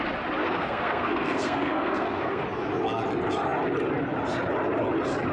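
BAC Jet Provost T3A's Viper turbojet engine, loud and steady as the jet trainer flies its display.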